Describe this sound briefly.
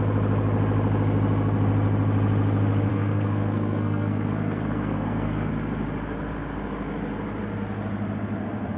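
Diesel engines.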